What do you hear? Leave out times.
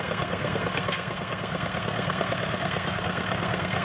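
Engine of a small tracked well-drilling rig running steadily with a low hum.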